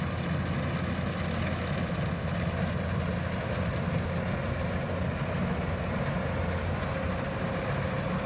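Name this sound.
combine harvester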